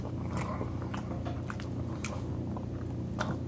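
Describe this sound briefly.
Close-up chewing and wet mouth clicks of a person eating chicken alfredo spaghetti and grilled chicken.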